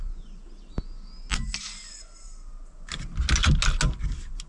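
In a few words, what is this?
cracks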